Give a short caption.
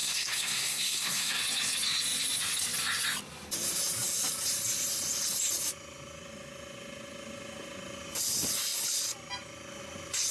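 Compressed-air siphon-cup spray gun hissing in bursts as it blasts cleaning spray over an aluminium cylinder head and small valve-train parts.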